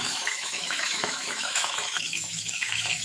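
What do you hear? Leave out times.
Whole tulingan (frigate tuna) frying in hot oil in an aluminium wok, sizzling and crackling steadily.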